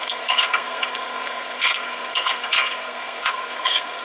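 Irregular sharp metallic clicks and ticks, about eight spread through, from a large dial torque wrench and its socket being worked on a nut, tightening it to just over 500 foot-pounds.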